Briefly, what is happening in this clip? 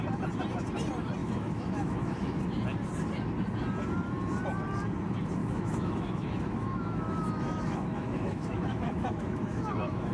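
Steady, unbroken jet engine and airflow noise heard from inside an airliner's cabin as it descends on approach to land, strongest in the low range.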